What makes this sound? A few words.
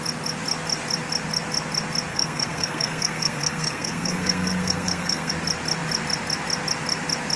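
cricket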